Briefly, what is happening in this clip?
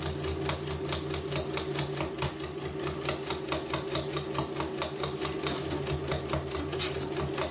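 Janome Memory Craft 9900 computerized sewing machine stitching a straight seam at a fast, even rate, its motor hum under a rapid run of needle ticks.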